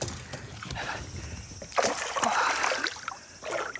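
A hooked bass splashing and thrashing at the water's surface beside the boat as it is brought in to be landed, in uneven bursts, the longest about one and a half seconds in.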